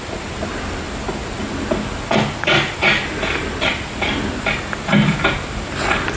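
Footsteps: a run of about a dozen irregular scuffing steps and knocks starting about two seconds in, over the faint steady hiss of an old film soundtrack.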